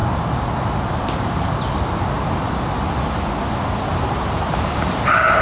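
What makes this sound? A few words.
nature ambience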